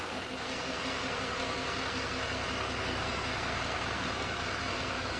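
An engine running steadily at an even speed.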